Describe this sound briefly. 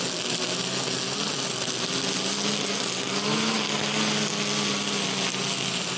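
String trimmer running as it cuts overgrown weeds, a steady buzz whose pitch wavers up and down.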